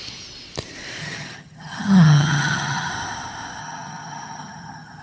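A bell struck about two seconds in, ringing with several overlapping tones that fade slowly; before it, a soft breathy hiss.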